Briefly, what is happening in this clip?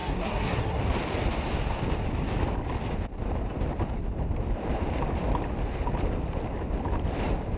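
Strong wind buffeting the microphone over choppy sea water, with waves washing and splashing around a kayak.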